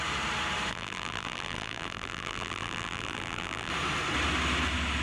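Concrete mixer truck's diesel engine running steadily, a low hum under an even hiss. The hum strengthens slightly near the end.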